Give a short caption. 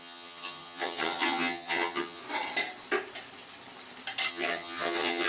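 Steel kitchen utensils clattering and clinking in irregular bursts.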